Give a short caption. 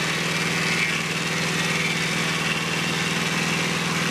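Mobile Dimension portable sawmill running on its old VW engine, loud and steady, with its circular blades sawing through a cedar log.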